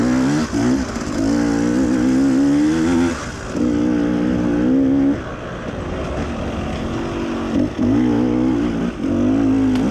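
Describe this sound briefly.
Dirt bike engine revving up and down as the throttle is worked, the revs dropping off briefly and picking up again several times.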